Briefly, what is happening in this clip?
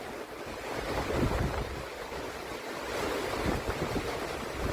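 Heavy rain falling steadily in a dense, even hiss.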